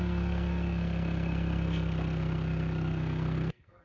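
Engine running steadily at a constant speed, cutting off abruptly near the end.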